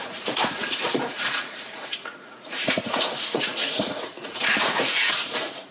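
Origami paper being folded and creased by hand: irregular crackling and rustling of the paper sheet, loudest about four and a half seconds in.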